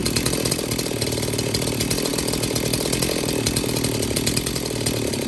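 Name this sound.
chainsaw engine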